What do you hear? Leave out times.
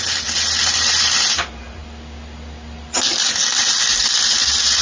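Flux-core wire welder arc crackling as steel angle iron is tack welded.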